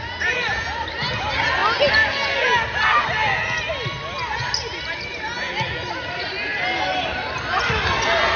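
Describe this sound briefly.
Basketball game sounds in a large gym: a ball bouncing on the hardwood court, sneakers squeaking, and players' voices calling out on court.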